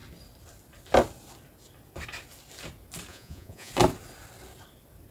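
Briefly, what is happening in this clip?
Sparse handwork noises of hand embroidery: sharp clicks and short scratchy rustles as a needle is pushed through fabric stretched taut in an embroidery hoop and thread is drawn through.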